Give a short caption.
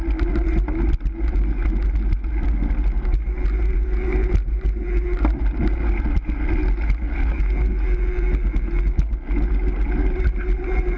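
Wind rushing and buffeting over the microphone of a bicycle-mounted camera at racing speed, with the bike's tyres running on smooth concrete underneath.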